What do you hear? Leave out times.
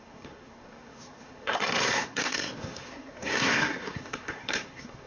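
Hard plastic K'nex rods and connectors clicking and snapping together and being set down on a wooden table: scattered sharp clicks.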